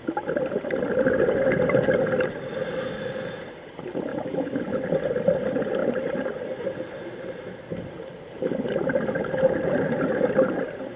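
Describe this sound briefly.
Scuba diver's regulator breathing heard underwater.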